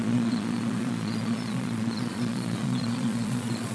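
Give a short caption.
John Deere S550 combine harvesters running steadily while harvesting wheat.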